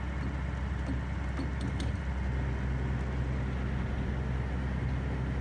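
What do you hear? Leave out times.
Heavy tow truck's diesel engine running steadily during a winch recovery.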